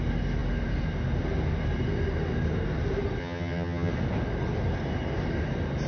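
Double-stacked container freight train's wagons rolling past, a steady rumble of wheels on rails. A low steady hum fades out about half a second in, and two short high hisses come near the end.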